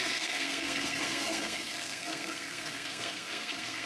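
A loud rushing hiss, like water or wind, that slowly fades, with a few faint steady tones beneath it.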